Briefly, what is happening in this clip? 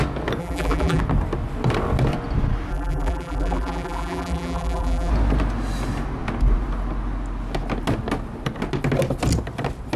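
Sonar transducer cable being fed and pulled through a hole in a plastic kayak deck: the cord rubbing and sliding, with many scattered knocks and clicks against the hull.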